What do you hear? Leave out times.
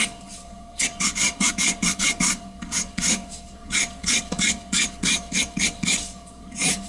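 Graphite pencil scratching faintly on drawing paper.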